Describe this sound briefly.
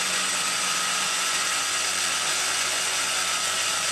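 Harbor Freight angle grinder with a cutoff wheel cutting through 3/16-inch steel flat bar, running steadily under load: the motor's whine over the grinding hiss of the abrasive wheel on the steel.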